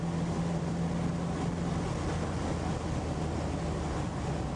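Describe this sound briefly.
Nissan 300ZX Z31's V6 engine pulling hard at speed.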